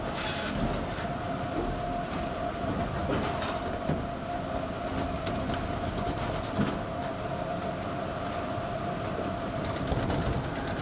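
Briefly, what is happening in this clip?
Modern sawmill log-handling machinery running: log deck chain conveyor and grapple crane, a steady mechanical din with a constant whine and scattered clanks.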